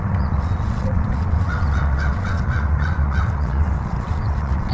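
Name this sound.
spray can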